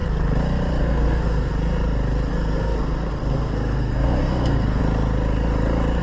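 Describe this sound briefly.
Honda CRF300L's single-cylinder engine running steadily under load on a steep, rocky off-road climb.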